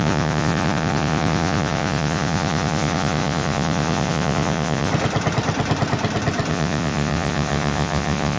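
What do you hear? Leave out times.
Vintage tractor engine running under load as it pulls a weight-transfer sled, with a steady rapid exhaust beat.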